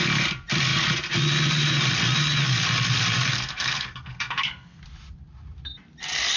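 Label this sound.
cordless ratchet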